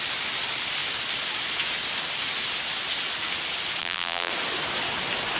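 Thin waterfall falling down a rock face, a steady splashing hiss.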